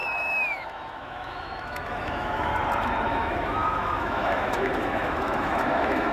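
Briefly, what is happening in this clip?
Large open-air festival crowd cheering and shouting between songs at a metal concert, many voices overlapping.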